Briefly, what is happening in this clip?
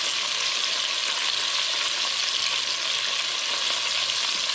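Flour-breaded chicken pieces deep-frying in hot olive oil in a stainless steel pot.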